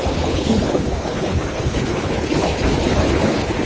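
Small ocean waves washing onto a sandy beach in a steady hiss, with wind buffeting the microphone in low rumbles.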